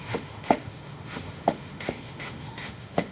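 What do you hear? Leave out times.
Knife blade slicing through lemongrass stalks onto a thick wooden chopping board.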